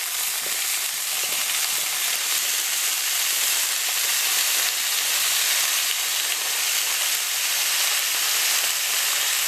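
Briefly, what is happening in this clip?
Smoked bacon sizzling in a frying pan over a wood stove, a loud steady hiss.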